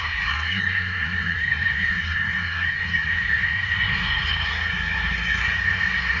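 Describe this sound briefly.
Motorcycle engine running steadily at road speed over road and wind noise.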